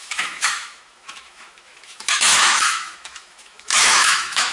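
Canvas rustling as a corner is folded, then a staple gun firing twice, about a second and a half apart, driving staples through the folded canvas into the stretcher strip.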